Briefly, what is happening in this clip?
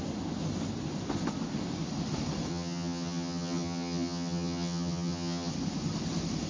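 Narrow-gauge passenger train running steadily, heard from one of its open carriages: a continuous rumble and rattle of the carriage on the track, with occasional faint clicks from the wheels.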